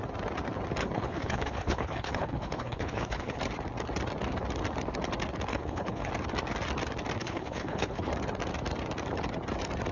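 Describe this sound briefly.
Bass boat running across open water: the steady noise of the outboard engine and the hull on the water, with wind buffeting the microphone.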